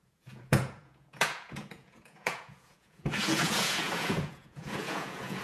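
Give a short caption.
Hard plastic tool carrying case being handled and opened.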